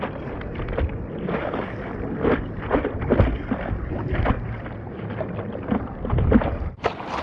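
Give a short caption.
Water sloshing and splashing close by as arms paddle a surfboard prone through choppy sea, in short irregular strokes.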